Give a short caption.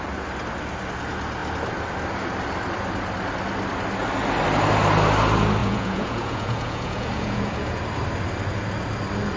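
Road traffic: cars running past.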